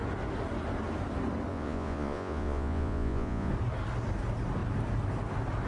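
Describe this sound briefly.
Steady road traffic noise, vehicles passing on a busy road.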